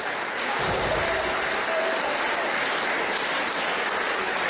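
Audience applauding steadily, with a dull low thump about a second in.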